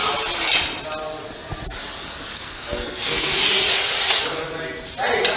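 Russell's viper hissing: two long, forceful hisses, the louder one lasting over a second about halfway through.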